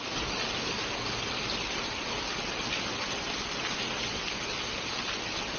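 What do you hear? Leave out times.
Heavy rain falling, a steady even hiss.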